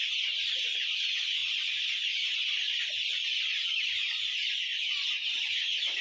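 A pen of young chickens: a steady shrill chorus throughout, with scattered soft low thumps.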